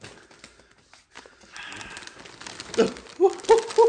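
A chip bag crinkling and crackling as it is handled. About three seconds in, a person's voice makes a few short pitched sounds that run on past the end.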